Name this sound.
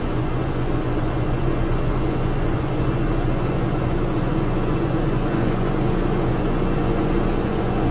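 car engine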